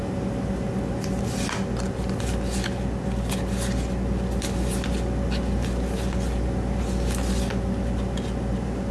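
Cardfight!! Vanguard trading cards being slid and flipped one at a time in the hands, soft card-on-card rustles and light clicks, with one sharper click about one and a half seconds in.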